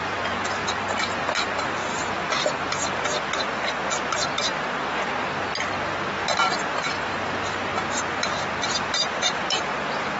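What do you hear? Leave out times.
Spoon scraping and clinking against a metal camp pot as chicken curry is scooped out onto an enamel plate.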